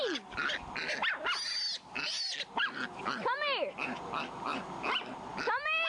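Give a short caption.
Chihuahua baying at a young wild boar: a rapid, continuous string of high yelping barks, each call rising and falling in pitch.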